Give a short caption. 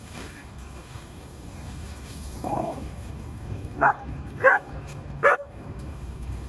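Rough Collie barking close by.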